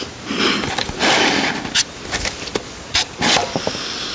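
Frustrated, breathy huffs close to the microphone, mixed with a few knocks and rubs from the handheld camera being moved. The loudest knock comes about three and a half seconds in.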